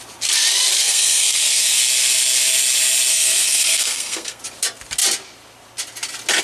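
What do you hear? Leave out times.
Cordless electric screwdriver backing out the screws that hold a heater's thermal overload.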